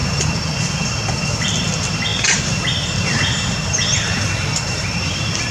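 Birds calling in short chirps and brief downward-sweeping whistles over a steady high insect drone, with one sharp click a little over two seconds in.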